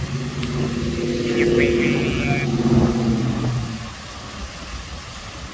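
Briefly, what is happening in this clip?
Ford Explorer SUV engine running as the vehicle moves off.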